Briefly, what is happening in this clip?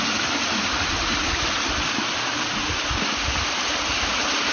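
Small waterfall spraying and splashing onto rock, a steady hiss of falling water.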